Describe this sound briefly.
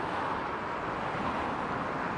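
Steady road noise from a car moving slowly along a road, a continuous hum of engine and tyres.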